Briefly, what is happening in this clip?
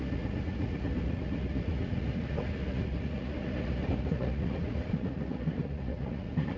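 Interior noise of an RER B electric multiple-unit commuter train running at speed: a steady low rumble of wheels on rails heard inside the passenger car, with a few faint clacks.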